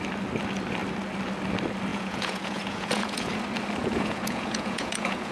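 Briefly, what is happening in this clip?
Bicycle rolling along an asphalt road: steady tyre and wind noise under a low, even hum, with a few sharp clicks and rattles.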